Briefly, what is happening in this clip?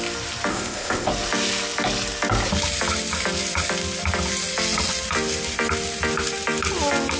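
Diced onions and garlic sizzling in oil in a non-stick frying pan.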